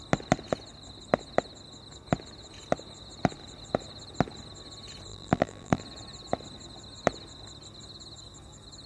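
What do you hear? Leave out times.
Aerial firework shells bursting overhead in a rapid, irregular series of sharp bangs, some thirty in all, over a low rumble.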